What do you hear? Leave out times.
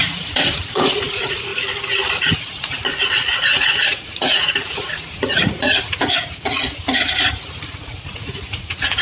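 Chopped garlic sizzling in melted butter in a wok while a spatula is stirred through it, scraping and tapping against the pan.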